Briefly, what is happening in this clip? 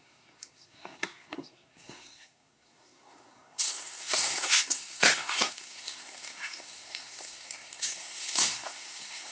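Meat-stuffed eggplant and sweet potato stacks frying in oil in a nonstick frying pan.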